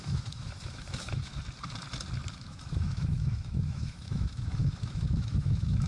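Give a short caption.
A mountain bike rattling down a rough dirt trail, heard from a handlebar-mounted camera: a heavy, fluctuating low rumble of wind and vibration with frequent small clacks and rattles from the bike over bumps.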